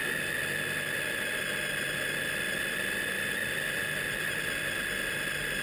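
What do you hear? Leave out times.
Electric motor and gear drive of a Traxxas Summit RC truck whining as it drives, the pitch following its speed.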